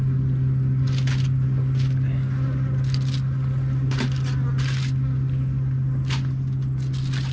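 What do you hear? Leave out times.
Aluminium foil crinkling in short, scattered bursts as pieces of raw lamb are laid into a foil parcel, over a steady low hum.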